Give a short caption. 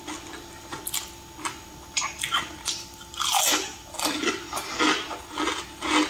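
Crispy snack chips being bitten and chewed close to the microphone.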